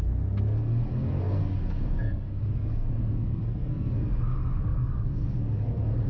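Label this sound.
car engine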